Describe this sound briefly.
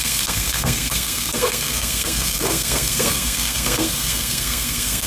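Shelled clam meat frying with garlic and chilli in a hot stone-coated pan, sizzling steadily, while a metal spoon stirs it and clicks and scrapes against the pan at irregular moments.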